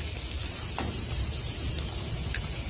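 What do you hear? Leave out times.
Ribeye steak sizzling steadily on the grate over a lump-charcoal fire, with three short sharp clicks.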